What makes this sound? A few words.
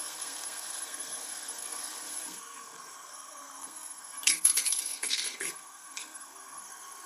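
water tap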